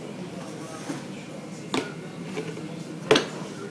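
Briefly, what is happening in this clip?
A baby's hand slapping and knocking on a plastic high-chair tray and food bowl.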